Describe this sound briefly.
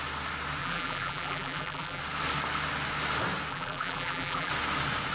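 Pre-boiled chicken pieces deep-frying in a wok of hot oil, sizzling and crackling steadily.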